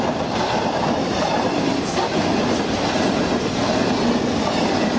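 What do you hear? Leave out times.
Freight train of copper concentrate container wagons rolling past close by: a steady rumble and rattle of steel wheels on the rails, with scattered sharp clicks and clacks as the bogies pass.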